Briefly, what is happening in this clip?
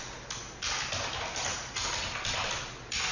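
Computer keyboard being typed on: a run of irregular, sharp key taps.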